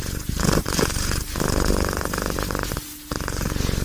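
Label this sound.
cat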